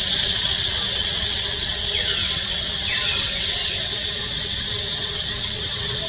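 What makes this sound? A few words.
insects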